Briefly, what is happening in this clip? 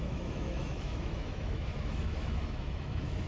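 Semi truck's diesel engine and cab rumbling steadily.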